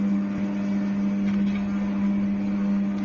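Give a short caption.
FR900 continuous band sealer running, its motor driving the sealing bands and conveyor belt with a steady hum.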